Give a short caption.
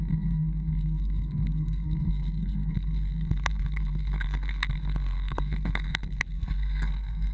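A vehicle engine running steadily at a constant low hum while moving along a dirt trail.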